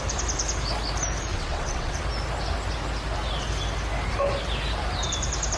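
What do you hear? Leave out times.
Steady rushing of water cascading over rocks, with songbirds calling over it.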